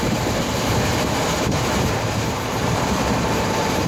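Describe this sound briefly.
Train running at speed, heard from inside a coach at the window: a loud, steady rumble and rattle of the wheels on the rails.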